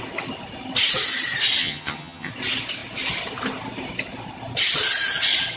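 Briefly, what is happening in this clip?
Rotary premade-pouch filling and sealing machine running in its cycle.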